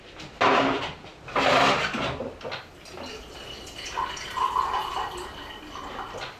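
Water from a kitchen tap splashing into a sink: two loud gushes about a half and one and a half seconds in, then a quieter, steady flow.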